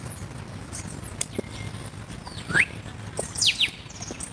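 Birds chirping: a few short, high calls, one rising and a pair of quick falling ones, over a steady low background rumble.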